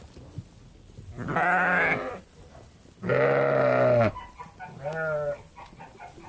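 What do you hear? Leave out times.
A flock of sheep bleating.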